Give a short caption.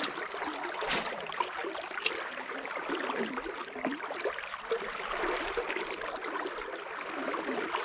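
Steady rush of flowing river water.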